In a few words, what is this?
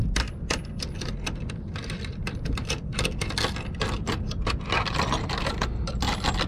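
rigging hardware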